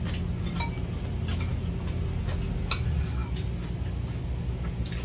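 Metal spoon and chopsticks clicking against bowls and plates now and then: a handful of light clinks, a couple of them ringing briefly.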